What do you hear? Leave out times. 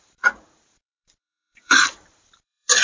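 Eating with metal spoons and forks from ceramic plates.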